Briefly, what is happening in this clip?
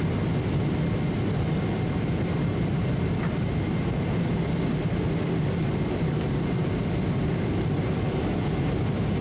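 Jet airliner cabin noise in flight.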